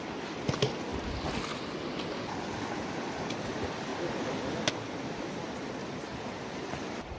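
Shallow river water rushing steadily over rocks and stones, an even rush with a few short clicks.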